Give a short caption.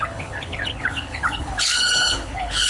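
Young chickens peeping and making short, high chirping calls with some lower trilling clucks as they feed.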